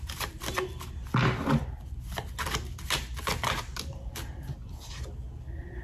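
Tarot cards being shuffled by hand: a quick, irregular run of light card snaps and clicks.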